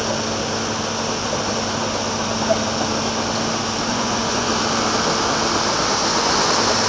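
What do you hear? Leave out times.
Small crawler dozer's diesel engine running steadily under load, growing louder as it comes closer.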